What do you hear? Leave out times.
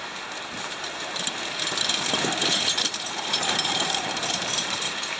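Two-way handheld radio hissing with static.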